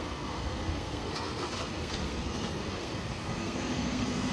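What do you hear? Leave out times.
Road traffic at a railway level crossing.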